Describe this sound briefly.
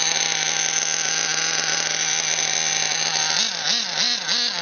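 Nitro RC car's small glow-fuel engine idling steadily.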